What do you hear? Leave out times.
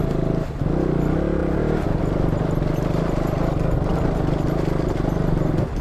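KTM Duke 200's single-cylinder engine running at low revs while the bike rides over a rough stony track. The engine note dips briefly a few times, and knocks and rattles from the bike bouncing over the stones come through.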